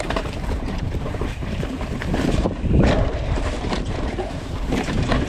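Mountain bike rolling along a rough forest trail deep in dry leaves: tyres crunching through the leaves and the bike clattering over rocks and roots, with wind rushing over the handlebar-mounted camera's microphone.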